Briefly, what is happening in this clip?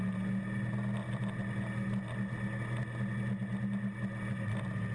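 Motorcycle engine running at steady speed under way on a track, heard from a camera mounted on the bike. Its pitch holds steady for long stretches.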